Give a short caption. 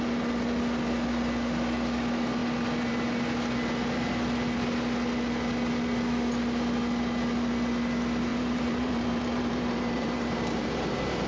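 Bobcat compact track loader's diesel engine running steadily with a constant hum as the machine carries a load of big square hay bales up a ramp onto a trailer.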